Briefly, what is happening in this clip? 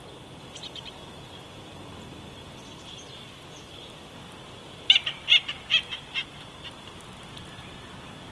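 A bird calls.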